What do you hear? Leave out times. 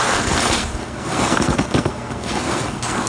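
A zippered fabric bag handled close to the microphone: irregular rustling, zipper scrapes and small knocks as a booklet is pulled out.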